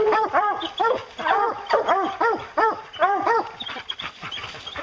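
English bear hounds barking in a rapid, overlapping string of short calls, several a second, from more than one dog.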